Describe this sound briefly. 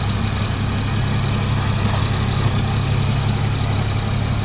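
Diesel dump truck reversing.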